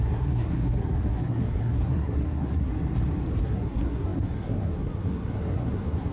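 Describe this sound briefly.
Boeing 737-800 landing rollout heard in the cockpit: a loud, steady low rumble from the engines and the wheels on the runway.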